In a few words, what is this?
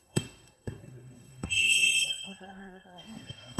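referee whistle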